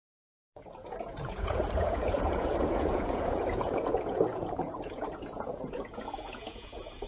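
A steady rushing water sound that starts suddenly about a second in, after silence, with a low rumble underneath.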